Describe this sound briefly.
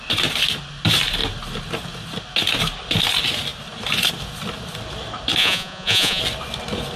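Wire whisk mixing flour and other dry ingredients in a plastic tub.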